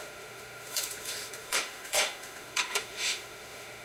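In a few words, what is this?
metal parts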